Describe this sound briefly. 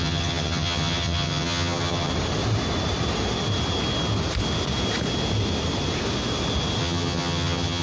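Forest background with a steady high-pitched insect drone over a constant hiss.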